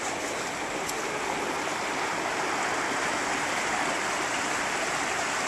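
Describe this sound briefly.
Water rushing steadily through a narrow concrete channel.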